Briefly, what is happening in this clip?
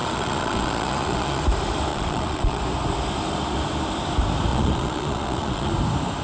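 The 7.6-litre Maxforce diesel of a 2009 International WorkStar 7300 bucket truck running steadily as the truck drives slowly over gravel, tyres rolling on the loose stones. A few short low thumps come through along the way.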